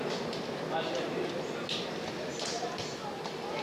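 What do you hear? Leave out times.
Indistinct voices talking and calling out, none clear enough to make out, over a steady background hubbub, with a few sharp knocks or claps.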